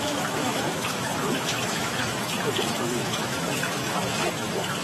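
Steady rain falling, an even hiss with scattered drips striking nearby surfaces.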